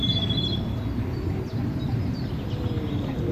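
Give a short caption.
A steady low rumbling background noise.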